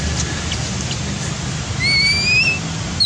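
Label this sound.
monkey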